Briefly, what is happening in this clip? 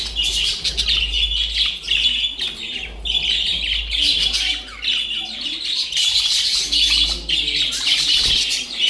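A flock of caged budgerigars chattering and chirping together in a dense, continuous high twittering.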